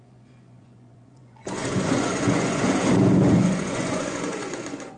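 Sewing machine stitching a long seam through cotton fabric. It starts suddenly after a quiet pause, runs fast for about three seconds, then slows and stops just before the end.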